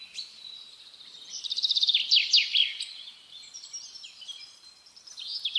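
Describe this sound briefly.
Songbird singing.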